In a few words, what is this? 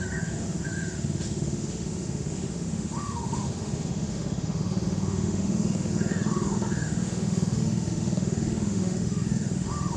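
vehicle engine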